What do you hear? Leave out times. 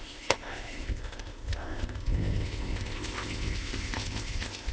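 Mountain bike descending a dirt forest trail: tyres rolling on dirt and wind rumbling on the camera microphone, with scattered clicks and rattles from the bike.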